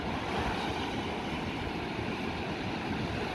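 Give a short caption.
Ocean surf breaking and washing up the beach, a steady rush of noise.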